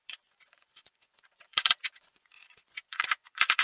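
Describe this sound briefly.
Socket ratchet wrench clinking and clattering on the metal table top of a benchtop table saw, with a few light clicks between.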